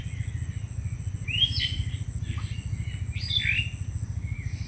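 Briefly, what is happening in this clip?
Small birds chirping.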